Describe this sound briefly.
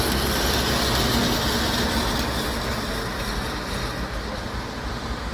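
Street traffic.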